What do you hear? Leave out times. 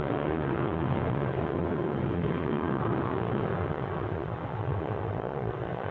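Boeing 737 jet engines at takeoff power as the airliner rolls down the runway.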